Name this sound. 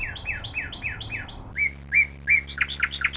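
bird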